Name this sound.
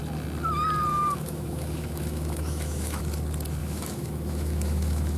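cat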